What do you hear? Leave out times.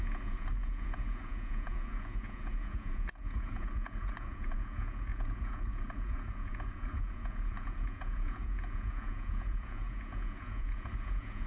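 Wind buffeting a bicycle-mounted camera's microphone while riding, mixed with the steady rumble of car traffic in a road tunnel.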